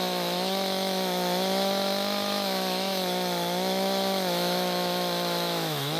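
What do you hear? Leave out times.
Two-stroke gas chainsaw running at full throttle while cutting through a log.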